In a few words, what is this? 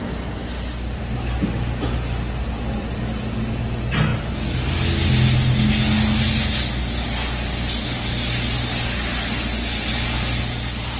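car wash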